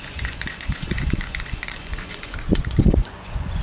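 Aerosol spray-paint can hissing steadily for about two and a half seconds, then cutting off, over a low rumble; a few dull thumps follow about three seconds in.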